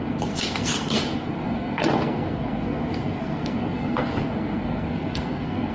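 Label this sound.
desoldering pump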